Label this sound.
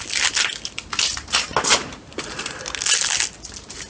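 candy wrapper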